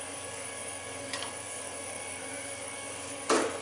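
Metal shaper running slowly while cutting a keyway in a gear, its motor humming steadily, with a knock from the ram stroke about every two seconds; the loudest knock comes near the end.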